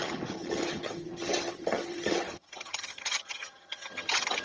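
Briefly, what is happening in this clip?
Hands squeezing and working a mass of red fluffy slime.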